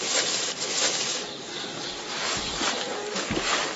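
Soft rustling and handling of cloth and fur as a squirrel is held, over a faint woodland background hiss, with a couple of soft bumps in the second half.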